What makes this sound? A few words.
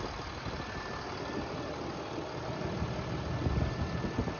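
truck engine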